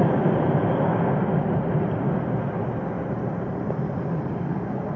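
The four GE CF6-80C2B1F turbofan engines of a Boeing 747-400 freighter climbing away after takeoff. It is a broad, steady rumble that slowly fades as the aircraft recedes.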